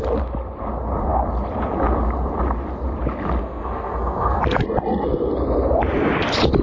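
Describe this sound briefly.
Whitewater churning and splashing over a kayak's bow, heard close up from a camera mounted on the deck: a dense, muffled rush with frequent splashes as waves wash over the bow.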